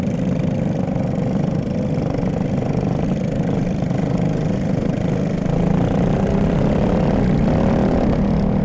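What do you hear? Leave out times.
Racing kart's engine heard from an onboard camera on the kart, running hard at race speed, its pitch falling and rising as the driver lifts and gets back on the throttle through the corners.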